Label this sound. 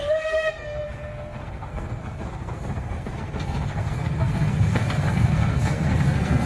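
steam train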